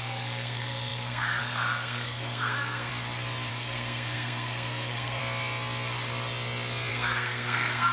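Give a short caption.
Cordless electric pet clipper running steadily as it shaves matted fur off a cat, a constant motor hum. Brief higher-pitched sounds come over it a few times, in groups of two or three.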